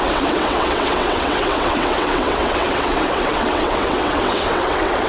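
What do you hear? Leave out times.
Mountain stream flowing steadily, an even rush of water.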